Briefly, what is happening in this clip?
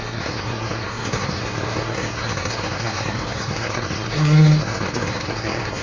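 A steady hum runs throughout.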